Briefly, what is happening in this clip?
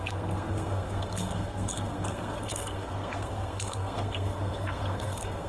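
Close-miked chewing of a hand-eaten mouthful of rice and fried okra, with many small, crisp mouth clicks scattered throughout. A steady low hum runs underneath.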